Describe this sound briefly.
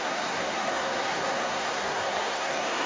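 Class 166 diesel multiple unit 166220's diesel engines running.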